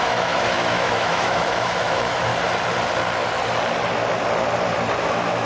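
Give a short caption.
Zeppelin NT airship's propeller engines running steadily on the ground: a continuous engine and propeller sound with a steady low hum.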